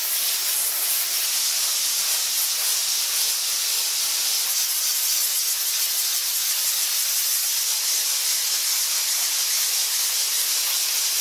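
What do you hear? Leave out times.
High-pressure steam jetting from a steam cleaner's wand nozzle.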